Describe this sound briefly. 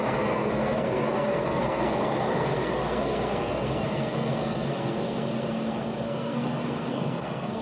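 Heavy diesel vehicle engine running steadily with a low hum, slowly growing quieter.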